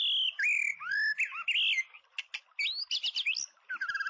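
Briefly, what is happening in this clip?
White-rumped shama singing.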